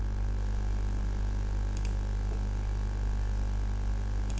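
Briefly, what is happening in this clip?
Computer mouse clicking a handful of times at irregular intervals over a steady low electrical hum.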